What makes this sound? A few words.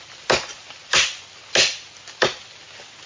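wood chopping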